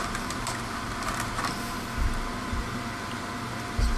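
Light clicks and rustles of small plastic figure parts and their plastic packaging being handled on a tabletop, with a couple of soft thumps a little after two seconds in.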